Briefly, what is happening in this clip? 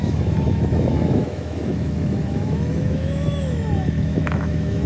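A small boat's motor running steadily at cruising speed, with a deep, even drone.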